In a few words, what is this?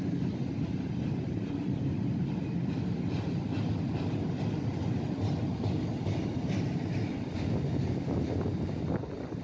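freight train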